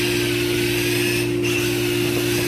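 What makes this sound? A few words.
toy drone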